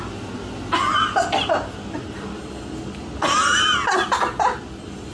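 A woman coughing and gagging in two bouts, the second longer and more strained, her mouth burning from a taste of fiery sambal roa chili paste.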